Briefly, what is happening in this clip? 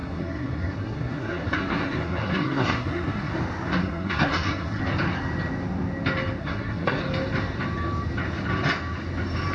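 Diesel engine of an XCMG tracked hydraulic excavator running steadily under load. Over it come repeated crashes and clatter as its grapple breaks a concrete-block wall and the blocks tumble onto the rubble pile.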